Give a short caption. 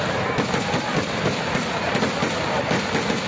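Kerala temple-festival fireworks (vedikkettu) going off as a dense, unbroken barrage of rapid bangs and crackling, too fast to count.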